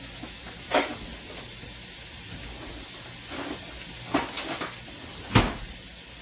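Someone rummaging in a kitchen drawer for a cooking spoon: a sharp knock about a second in, then a cluster of clicks and knocks between about four and six seconds in, the last one the loudest, over a steady hiss.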